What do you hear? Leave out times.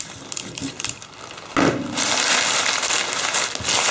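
Thin paper crinkling and crackling as it is crumpled and pressed into shape by hand, swelling and easing in waves.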